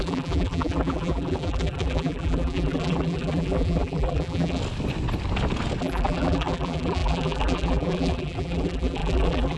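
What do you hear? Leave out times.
Wind buffeting an action camera's microphone over the rumble and rattle of an enduro mountain bike riding down a rough dirt trail.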